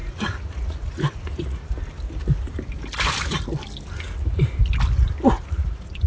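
Hands working in a shallow pool of muddy water, with scattered drips and small splashes, and one louder splash of water a little past halfway.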